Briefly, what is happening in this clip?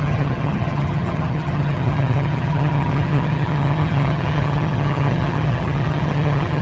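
A vehicle engine running steadily.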